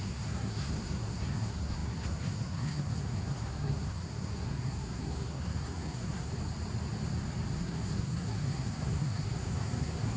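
Steady outdoor background: a continuous low rumble with insects trilling steadily high above it.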